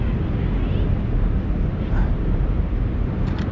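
Outdoor city ambience: a steady low rumble with a light hiss over it, and a couple of brief clicks about three and a half seconds in.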